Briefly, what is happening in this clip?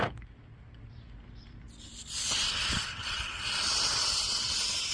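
Refrigerant mixed with trapped air and a little oil hissing out of the A/C manifold's yellow charging-hose Schrader valve as its core is pressed: the hoses being purged of air before charging.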